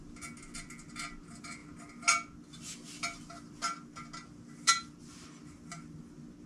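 Light metallic clinks and taps as a painted sheet-metal engine fan housing is handled and pop rivets are fitted, each tap ringing briefly in the housing; two sharper clinks stand out, one a little before the middle and one about two-thirds through. A steady low hum runs underneath.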